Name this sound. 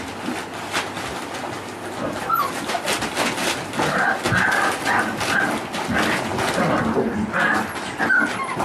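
puppy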